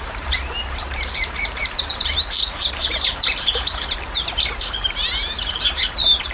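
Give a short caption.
Canary singing.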